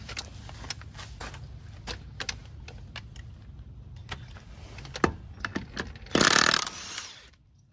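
Scattered clicks and clinks of hand tools being handled, then near the end a cordless impact wrench runs in one short loud burst on a wheel lug nut and trails off.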